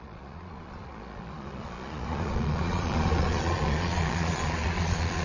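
East Midlands Trains Class 222 Meridian diesel multiple unit passing close by, its underfloor diesel engines humming steadily under the rush of wheels on the rails. The sound swells about one and a half seconds in as the train draws level and stays loud.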